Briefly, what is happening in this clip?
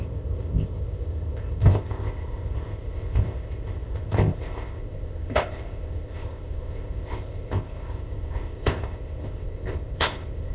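A cooking spoon knocking and scraping against a stainless steel pot as the food is stirred.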